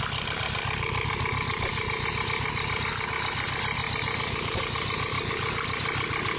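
An engine idling steadily, with a fast, even low throb and a few level whining tones above it.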